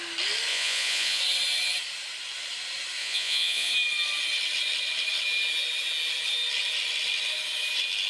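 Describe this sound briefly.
Electric angle grinder cutting into metal, throwing sparks, a steady motor whine under a high scraping screech.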